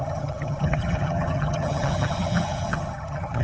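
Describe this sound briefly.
Underwater sound of scuba breathing.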